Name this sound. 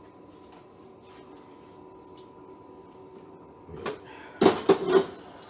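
kitchen tap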